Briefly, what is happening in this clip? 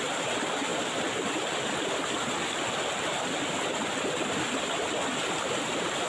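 Stream water cascading over boulders into a rock pool, with small waterfalls behind: a steady, unbroken rushing of water.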